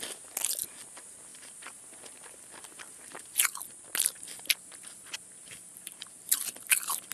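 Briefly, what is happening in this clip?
Close-miked eating sounds: chewing with sharp, crunchy bites, from rice eaten with fish curry, fried fish and raw onion.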